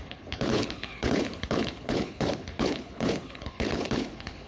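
Aerial firework shells bursting in a rapid series of sharp bangs, two or three a second, each followed by a rumbling echo.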